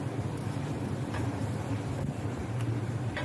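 A steady low hum with a hiss runs throughout. A few light clicks come as dried red chillies are dropped into a steel mixer-grinder jar of grated coconut.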